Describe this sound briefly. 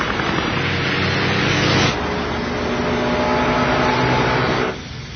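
Engines of a truck and a pack of motorcycles driving.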